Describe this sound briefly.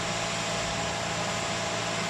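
Diesel engine of a front-end wheel loader running steadily as it carries a bucketful of snow.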